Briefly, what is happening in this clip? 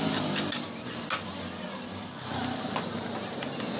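Several sharp clicks and knocks of hand tools being handled on a wooden jig: a steel ruler, a pencil and a circular saw being set down, none of them running.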